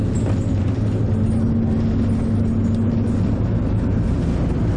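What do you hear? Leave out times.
Steady engine drone with a low hum, heard from on board a moving vehicle.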